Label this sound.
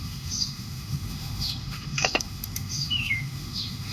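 bird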